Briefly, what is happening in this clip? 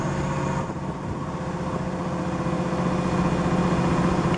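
Yellow electric commuter train with its equipment running: a steady mechanical hum with a held mid-pitched tone.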